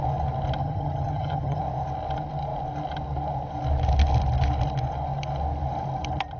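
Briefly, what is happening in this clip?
Steady riding noise picked up by a bicycle-mounted action camera: wind buffeting the microphone with a deep rumble, and tyre noise on the tarmac. Frequent small clicks and rattles come from the bike over the rough, patched road surface.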